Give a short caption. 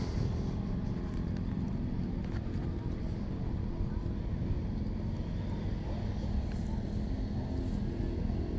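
Motorcycle engine idling steadily.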